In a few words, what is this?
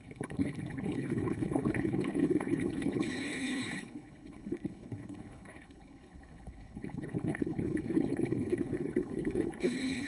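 scuba regulator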